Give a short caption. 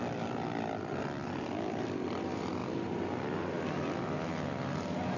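Several 140cc pit bike engines racing, revving up and down over one another as the bikes ride the dirt track.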